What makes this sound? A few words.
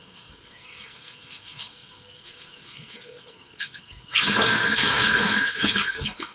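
water tap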